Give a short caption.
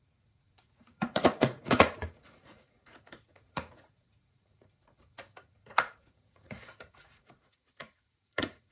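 Hard plastic clicks, knocks and rattles from a ResMed AirSense 10 CPAP machine and its humidifier tub being handled.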